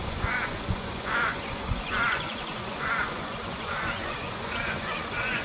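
A bird calling over and over in short calls, roughly one a second, about eight in all, over a steady faint hiss.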